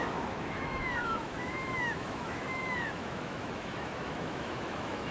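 A gull calling: a quick series of about four short, arched cries in the first half, over a steady wash of wind and surf.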